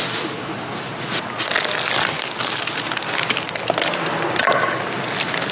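Plastic food packaging crinkling and crackling in irregular sharp bursts as gloved hands pull it open and tear it.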